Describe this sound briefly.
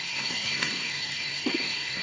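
Steady drone of forest insects, several thin high tones held without a break, with a few soft clicks and knocks scattered through.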